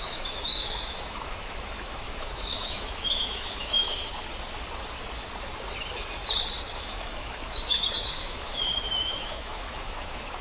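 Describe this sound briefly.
Small birds chirping and singing in many short, high phrases over a steady background hiss of outdoor ambience.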